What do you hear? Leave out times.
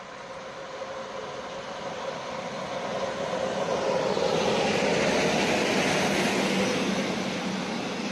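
Diesel-hauled passenger train passing.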